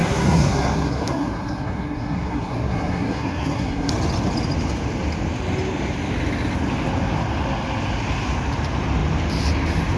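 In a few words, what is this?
road traffic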